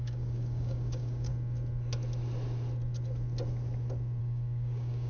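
Small screwdriver turning screws into the metal mounting bracket of a Seeburg jukebox mechanism, giving light, irregular clicks and ticks. A steady low electrical hum runs under it.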